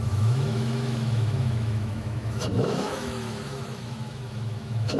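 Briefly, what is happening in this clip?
2009 Dodge Challenger SRT-8's 6.1-litre V8 idling steadily.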